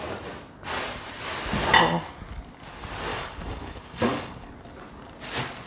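Liquid pouring from a pot through a metal mesh strainer into a stainless steel bowl, strongest about one and a half seconds in, followed by two short knocks of metal on metal as the strainer is handled.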